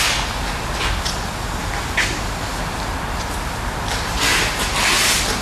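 Rescue rope being hauled hand over hand through a pulley in a 3:1 mechanical advantage system: repeated swishing strokes of rope sliding through gloved hands, with a small click about two seconds in.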